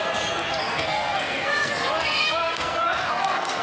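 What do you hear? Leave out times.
Basketball game in a gym: a crowd of voices talking and shouting, with a basketball bouncing on the hardwood court and a few brief high sneaker squeaks.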